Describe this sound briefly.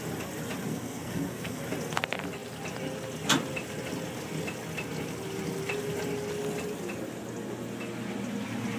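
Top-loading washing machine running a wash.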